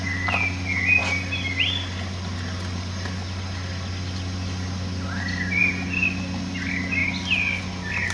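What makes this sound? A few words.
bird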